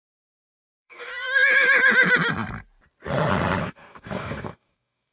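A horse whinny, a wavering high call about a second and a half long, followed by two short, rough, noisy bursts.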